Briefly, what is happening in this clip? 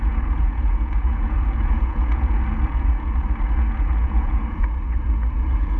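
Steady wind and road rumble on a moving camera's microphone, heaviest in the low end.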